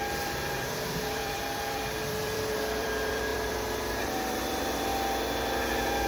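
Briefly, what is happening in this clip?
ILIFE W90 cordless wet/dry hard-floor vacuum running as its cleaning head is pushed over a wooden floor: a steady motor whine over a rushing hiss.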